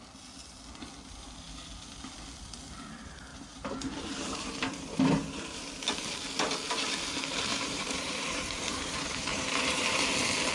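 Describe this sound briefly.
A few sharp metal knocks as the small charcoal grill's lid and spatula are handled.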